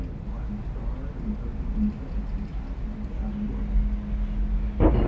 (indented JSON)
{
  "title": "Thunder (twice) on neighbourhood, Kraków, Polska - (646 AB 18cm) KRAKOW, July stormy weather",
  "date": "2020-07-18 16:25:00",
  "description": "Narrow (18cm) AB stereo recording.\nSennheiser MKH 8020, Sound Devices MixPre6 II",
  "latitude": "50.09",
  "longitude": "19.99",
  "altitude": "256",
  "timezone": "Europe/Warsaw"
}